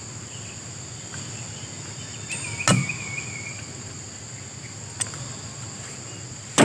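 A sharp click about two and a half seconds in, then two loud clunks close together near the end as the stripped-down chainsaw and its parts are handled on a wooden stump. A faint steady high insect buzz runs underneath.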